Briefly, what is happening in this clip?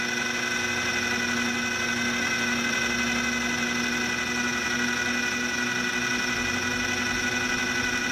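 Electric food processor motor running steadily at one speed, chopping and blending basil pesto.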